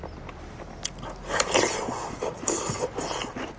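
A person chewing a mouthful of pork and rice, with many small wet mouth clicks and two louder bouts of chewing about one and a half and two and a half seconds in.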